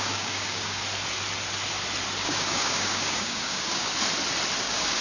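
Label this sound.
sea waves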